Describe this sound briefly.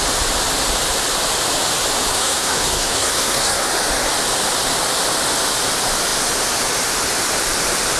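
Steady rushing hiss of a waterfall.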